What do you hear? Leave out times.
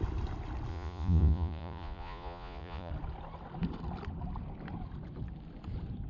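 Gusty wind rumbling on the microphone over a kayak sitting on open lake water.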